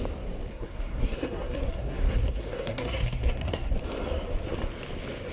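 Wind buffeting and handling noise on a body-worn camera's microphone, a low uneven rumble, with a few light clicks about two and a half to three and a half seconds in.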